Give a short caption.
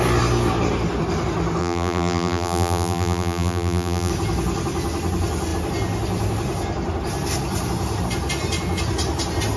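An air compressor's motor running steadily, feeding a paint spray gun that hisses as it sprays.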